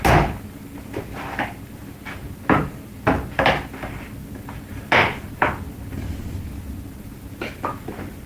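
Baby banging a plastic bowl and hands on a plastic high-chair tray: about a dozen irregular knocks and clacks, the loudest near the start and about four and a half seconds in.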